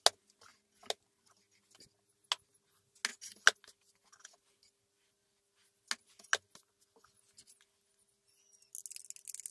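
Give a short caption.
Scattered sharp clicks and knocks of a small dovetailed wooden wall box being handled: its door on steel hinges knocking and metal tools clinking as they go in and out, over a faint steady hum.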